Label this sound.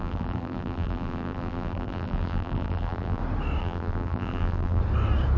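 bird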